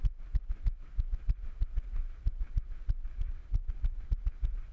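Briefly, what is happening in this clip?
A Great Dane's feet pounding the ground at a run, picked up through a GoPro strapped to her back.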